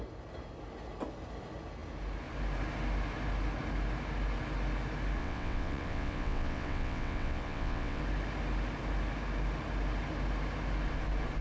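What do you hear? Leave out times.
KiHa 40-series diesel railcar's engine running steadily with a low hum, growing slowly louder.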